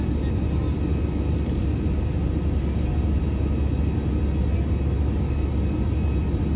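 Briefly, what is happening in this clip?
Steady cabin noise inside an Airbus A321 climbing after takeoff: a deep, even rumble of the engines and rushing air, with faint steady whining tones above it.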